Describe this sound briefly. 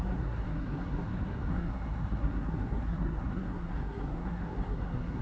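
Road and engine noise inside a car driving on a highway: a steady low rumble.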